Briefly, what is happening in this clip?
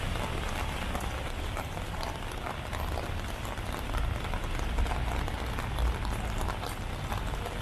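Steady rain, an even hiss with many scattered drip ticks, over a low rumble.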